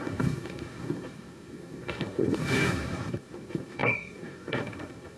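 Small clinks and knocks of objects handled on a tabletop, with one sharp clink that rings briefly about three and a half seconds in.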